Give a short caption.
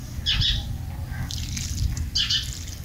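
Crows cawing now and then, with smaller birds chirping, faint over a low steady background rumble.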